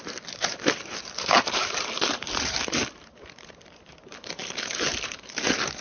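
Plastic saree packaging crinkling and rustling as a saree is handled and slid out of its packet, in two spells with a short lull in the middle.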